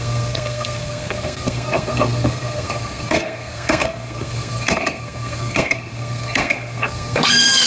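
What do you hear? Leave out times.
Slide hammer pulling out a dented quarter panel by its wheel-arch lip.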